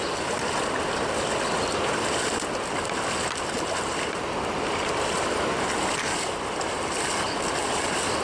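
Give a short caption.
Shallow river running steadily over gravel, with scattered sharp clicks and knocks.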